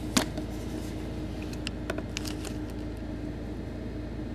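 Pause in the ISS downlink with the radio's squelch closed: a steady low hum inside the car, with a few light clicks, the first about half a second in.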